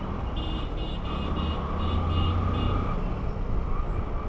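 Motorcycle riding in city traffic: steady low engine and road rumble, with a run of short high-pitched beeps, about three a second, through the first three seconds, and a steady higher tone in the middle.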